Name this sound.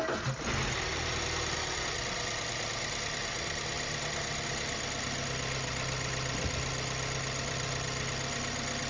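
car engine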